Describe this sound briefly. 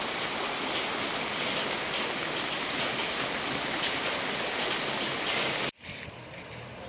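Floodwater rushing along a street in a steady, even rush.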